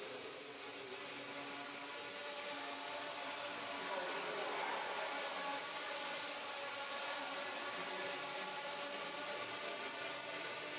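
Hexacopter's six electric motors and propellers whirring steadily in flight, many close pitches blending into an even drone with a steady high-pitched whine above it.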